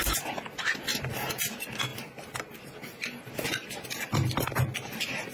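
Chopsticks clicking and scraping against a small tin of chili sauce and against the dishes, in scattered light taps, with one heavier knock a little past the middle.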